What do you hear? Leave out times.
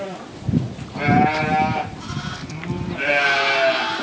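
A flock of sheep bleating: about five wavering bleats, one after another, some overlapping.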